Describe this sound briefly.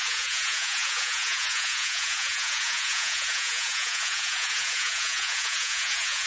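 Steady rain falling on a wet street: an even hiss with almost no low rumble.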